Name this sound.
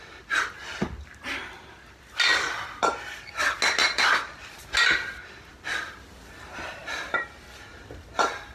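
kettlebell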